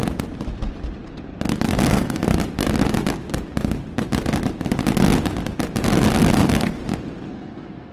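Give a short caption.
Aerial firework shells bursting.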